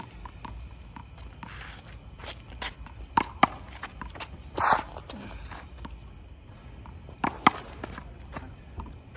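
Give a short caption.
One-wall handball rally: sharp slaps of a small rubber ball struck by gloved hands and rebounding off the concrete wall and court, mixed with sneaker footsteps and scuffs. The hits come in clusters with quieter gaps between.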